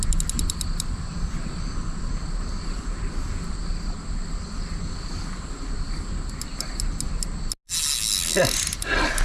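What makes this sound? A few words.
fishing reel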